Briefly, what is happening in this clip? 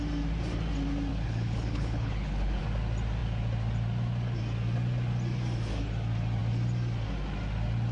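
UAZ off-roader's engine running steadily under load, heard from inside the cabin as it crawls through deep mud and water.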